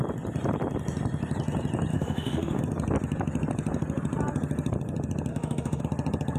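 Motorcycle engine running steadily under way, heard from on the bike, with a fast, even throb.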